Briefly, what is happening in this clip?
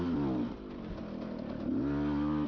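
Dirt bike engine revving up and down continually under hard, constantly changing throttle on a hard enduro trail.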